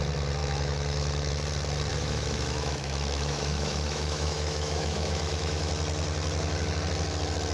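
Tractor diesel engines running hard in a tug-of-war pull, a loud, steady, pulsing low drone with a brief dip about two and a half seconds in.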